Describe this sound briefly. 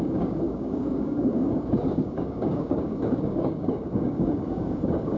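Hankyu 8000 series electric train pulling away, heard from inside the leading car: the motor whine rises steadily in pitch as it gathers speed.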